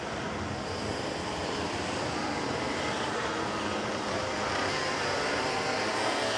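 Pocket bike engines running at high revs, a continuous buzzing whine that rises in pitch about three and a half to four and a half seconds in.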